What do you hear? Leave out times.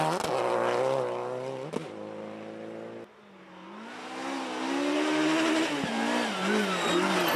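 Rally car engines at full throttle in several separate passes, the pitch climbing and dropping sharply with upshifts and lifts off the throttle, along with tyre noise on snow. The first pass is a Subaru Impreza STI rally car.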